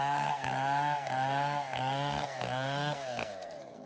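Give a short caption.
STIHL 070 two-stroke chainsaw ripping a merbau log lengthwise.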